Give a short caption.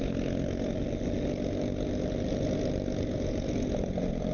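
Briggs & Stratton LO206 single-cylinder four-stroke kart engine running at a fairly steady pitch.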